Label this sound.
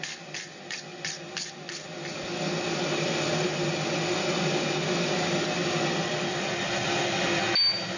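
hammer on anvil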